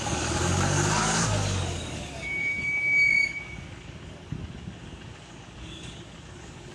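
A road vehicle passing close by, its engine and tyre noise swelling and fading over about two seconds. A short, steady high tone sounds about three seconds in, then a low steady rumble of road traffic.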